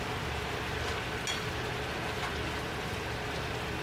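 Diced chicken sizzling steadily in butter in a frying pan over medium-high heat, with a fork tapping the pan twice as the pieces are tossed, over a low hum.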